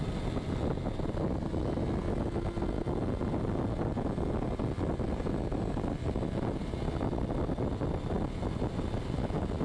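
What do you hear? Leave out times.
Steady, loud rush of wind and engine noise from a sport motorcycle riding at highway speed.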